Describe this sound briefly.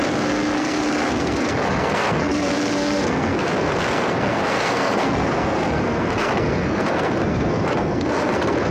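Suzuki RM125 single-cylinder two-stroke engine running hard as the bike rides along.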